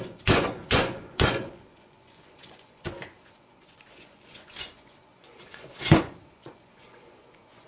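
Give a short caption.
A French billhook's blade knocking against a plastic cutting board as raw chicken is cut up, in irregular sharp knocks with soft handling of wet meat between them.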